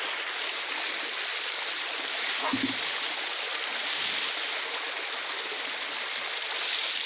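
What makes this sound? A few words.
stream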